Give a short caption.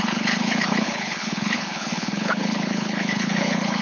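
Small motorcycle engine running at low speed while towing a steel soil-levelling bar through loose soil.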